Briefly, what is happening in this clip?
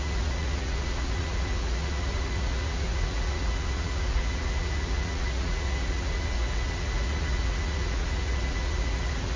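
Steady hiss with a low hum and a few thin, faint whines, unchanging throughout: the self-noise of a computer microphone recording with no other sound on it.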